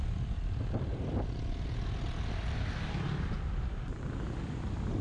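Wind buffeting the microphone of a handlebar-mounted camera on a moving road bike: a loud, steady rumbling rush.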